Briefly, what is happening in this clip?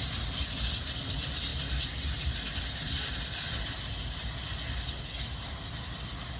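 Steam train running on the rails: a loud, steady low rumble of the Ol49 steam locomotive and its coaches.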